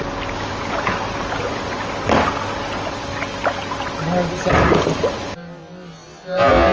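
Plastic pipe of a homemade dry ice cannon being handled and stood upright on its base: two sharp knocks about two and a half seconds apart, the second the louder, over a steady hiss. Near the end a short rush of hissing noise.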